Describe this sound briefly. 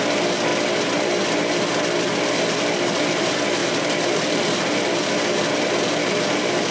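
Laser engraver running during an etching job: a steady mechanical whir with a hum of several steady tones.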